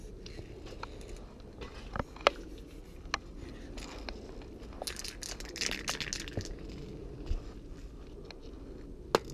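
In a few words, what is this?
gravel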